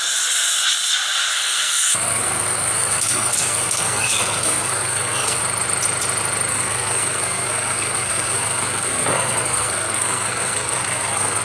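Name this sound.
backhoe loader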